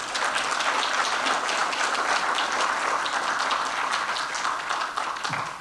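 Audience applauding: a dense patter of many hands clapping that starts at once and fades out near the end.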